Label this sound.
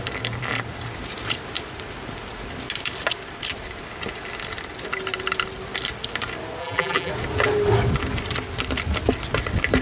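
hand tools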